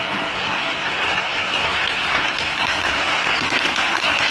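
OO-gauge model train running past on the layout: a steady rolling hiss from the wheels and motor, with sharp clicks from the wheels crossing rail joints. The clicks start about two seconds in and grow more frequent and louder as the Murphy Models Mk2 coaches come close near the end.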